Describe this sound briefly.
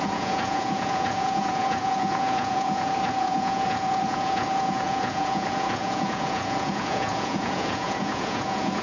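Tymi Ustar-102 UV spot coater running at speed with sheets passing through: a steady mechanical clatter of many rapid fine clicks under a constant whine.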